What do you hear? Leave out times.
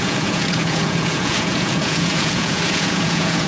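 Car driving on a wet road in the rain, heard from inside the cabin: a steady engine hum under an even hiss of tyres on wet tarmac and rain.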